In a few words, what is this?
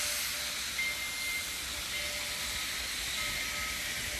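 locomotive bell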